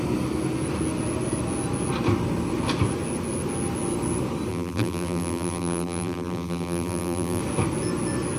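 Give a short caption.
JCB backhoe loader's diesel engine running steadily as the backhoe arm digs and swings, with a few sharp clanks from the arm and bucket.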